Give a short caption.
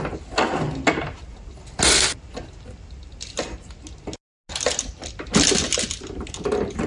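Light handling noises of wiring work in a metal electrical box: scattered clicks and scrapes of a hand tool and copper ground wire against the steel box while the ground conductor is fastened to the green ground screw.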